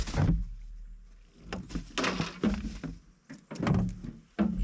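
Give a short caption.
Irregular knocks and thumps on a small fishing boat's hull and deck as someone moves about in it and handles gear and a caught crappie, some with a hollow low boom.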